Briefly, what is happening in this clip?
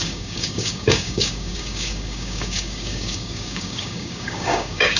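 Potato masher working boiled potatoes in a glass bowl.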